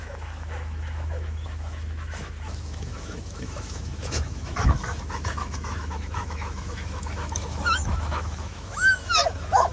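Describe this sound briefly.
Several dogs playing on grass: panting and scuffling.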